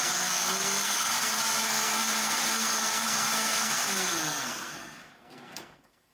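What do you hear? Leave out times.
High-powered countertop blender blending soaked oats and water into oat milk.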